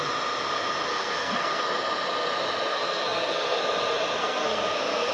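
Nova handheld hair dryer running steadily, a constant rush of blowing air with a thin steady whine.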